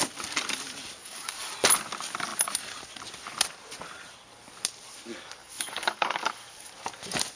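Wrestlers grappling and scuffling, with irregular sharp slaps and knocks from hands, feet and bodies, and some voices.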